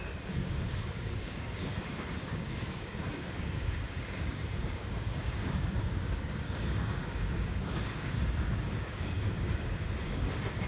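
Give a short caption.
Double-stack intermodal container cars of a long CSX freight train rolling past: a steady, loud rumble of wheels on rail, with scattered clicks.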